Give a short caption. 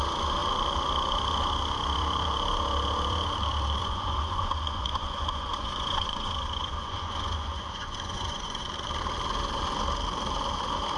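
Go-kart engine running at racing speed, heard from a camera mounted on the kart, with heavy wind rumble on the microphone.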